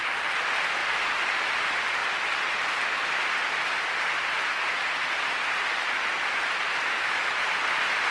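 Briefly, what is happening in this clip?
Large concert audience applauding.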